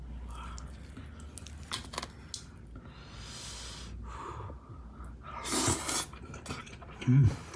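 Someone eating with chopsticks over a rice bowl: a few light clicks about one and a half seconds in, breathy noises, and a short, loud low thud near the end.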